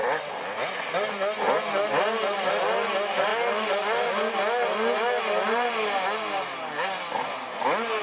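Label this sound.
motorcycle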